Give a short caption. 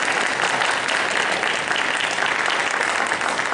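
Audience applauding.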